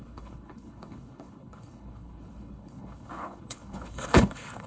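Cardboard boxes of fireworks being handled: scattered light taps and scuffs, with one sharper knock about four seconds in.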